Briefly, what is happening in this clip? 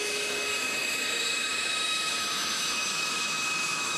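Jet engine running steadily: a continuous rushing noise with several high, unwavering whining tones.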